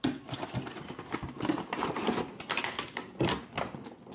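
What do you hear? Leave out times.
Cardboard retail box being handled on a table: irregular scraping, rubbing and knocking of the cardboard as it is slid and turned.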